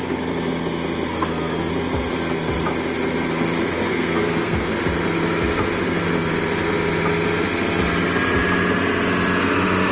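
Mercedes Unimog U1700L's six-cylinder diesel engine running at a steady pace as the truck crawls up a soft sand track.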